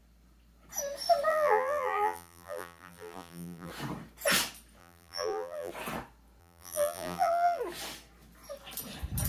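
Dogs play-fighting: high, wavering whines and whimpers come in several short runs, mixed with sharp clicks and scuffling. A low rumbling scuffle comes near the end.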